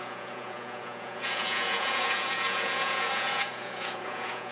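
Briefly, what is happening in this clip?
Band saw running steadily while its blade slices through a glued-up wood block for thin inlay slices.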